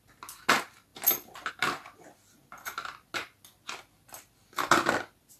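Irregular crinkling, rustling and light tapping from a small cardboard box being handled, in a dozen or so short, uneven bursts.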